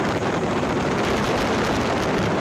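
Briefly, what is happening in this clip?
Loud, steady rush of wind over the microphone of a phone carried on a moving motorcycle, with the motorcycle's engine running under it.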